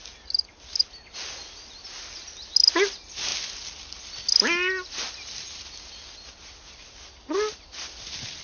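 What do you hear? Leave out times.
Countryside ambience with birds chirping.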